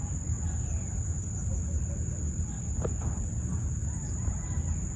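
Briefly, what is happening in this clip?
Evening insects, crickets, shrilling on one steady high note, with a rooster crowing and a few other bird calls over them.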